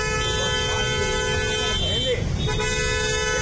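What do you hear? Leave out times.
A vehicle horn honking in three long, steady blasts.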